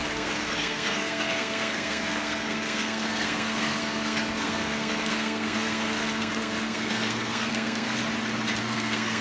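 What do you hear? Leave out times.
Fully automatic horizontal hydraulic baler running: a steady, dense mechanical noise with a hydraulic pump hum.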